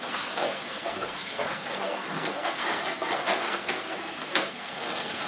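Cake sparklers fizzing and crackling faintly, with a brief burst of hiss just after the start.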